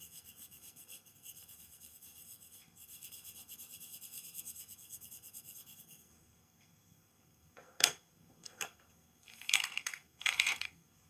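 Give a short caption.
Faber-Castell coloured pencil shading on coloring-book paper: quick back-and-forth strokes making a soft, steady scratching in long runs with brief pauses. After the shading stops, a string of sharp clicks and knocks, the loudest sounds here, from pencils being handled and set down on the table.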